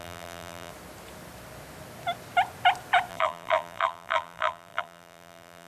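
A series of about ten turkey yelps, about three and a half a second, growing louder and then fading over nearly three seconds.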